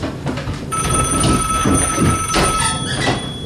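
A telephone ringing, louder with several held high tones through the middle.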